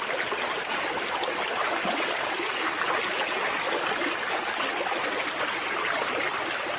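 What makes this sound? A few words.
river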